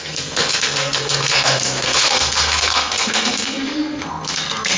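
Marabou chocolate bar's wrapper crinkling and crackling as it is torn open, rapid and dense for about three and a half seconds, then a few sharper crackles near the end.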